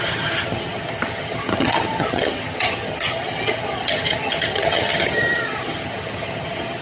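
Clicks and knocks of a clear plastic salt jar being handled, with a spoon clattering inside it. A short, faint squeak comes about two-thirds of the way through.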